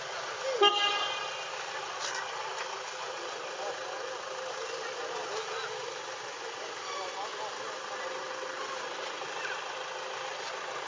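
A single short horn toot about a second in, over steady outdoor background noise with faint distant voices.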